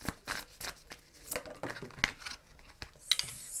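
A deck of tarot cards being handled and cards drawn from it: a run of short, irregular flicks and snaps of card against card, with a card laid down on the table near the end.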